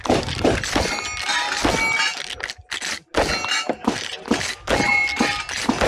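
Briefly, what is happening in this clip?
Rapid gunfire from a pump-action shotgun, its slide racking between shots, with steel targets ringing when hit.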